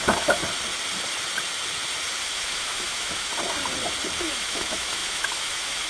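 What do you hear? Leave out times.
A kayak moving through water, heard from its bow: a steady rush of water with a few short paddle splashes.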